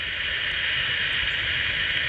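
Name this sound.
radio static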